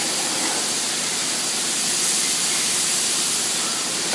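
Lodge & Shipley 13" PowerTurn engine lathe running steadily, its spindle and headstock gears turning at one of a series of trial speeds.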